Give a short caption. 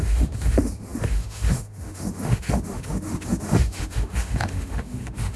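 Sticky lint roller rubbed back and forth over a car's fabric soft top in quick repeated strokes, lifting cat hair.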